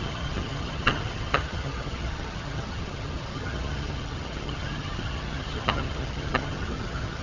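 Two pairs of sharp clicks, each pair about half a second apart and the pairs about five seconds apart, over a steady low background rumble.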